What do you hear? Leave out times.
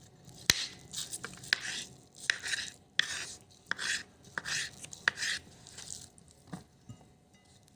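Kitchen knife cutting through pieces of fried yellow tofu and knocking on a wooden cutting board.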